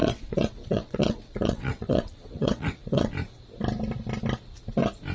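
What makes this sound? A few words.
pig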